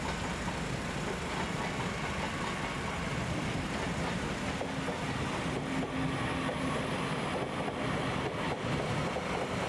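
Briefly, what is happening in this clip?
Passenger train running at a station: a steady rumble with a low hum.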